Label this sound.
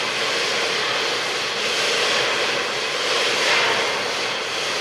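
rushing noise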